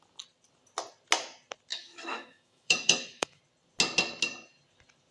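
Spoon clinking and scraping against a cooking pan while stirring thick chicken gravy: a string of sharp knocks, some with a short metallic ring.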